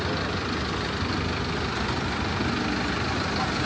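City bus engine running steadily, with a continuous low rumble of traffic and road noise.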